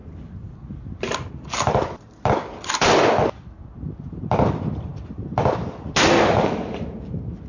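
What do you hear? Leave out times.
Rifle shots at a covered shooting range.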